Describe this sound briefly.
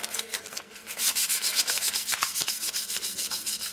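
Paper rubbed hard back and forth over a BMW N63 cylinder head, wiping the grime off.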